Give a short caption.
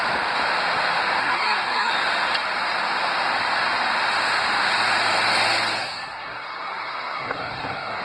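Steady loud roar of road traffic on a busy multi-lane road.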